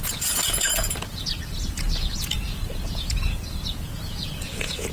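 Short burst of eating noises in the first second, quick sharp clicks and clinks at the bowl, followed by small birds chirping many times.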